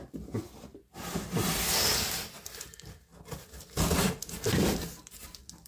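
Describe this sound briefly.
A large cardboard box being shifted on a table and its packing tape slit open with a knife: irregular scrapes and rubs of cardboard.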